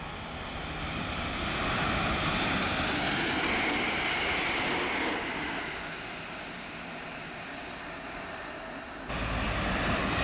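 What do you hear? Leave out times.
Trains passing through a station one after another in edited clips, with a steady rush of wheel and rail noise that swells and fades.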